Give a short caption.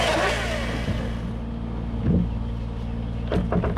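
An engine runs steadily.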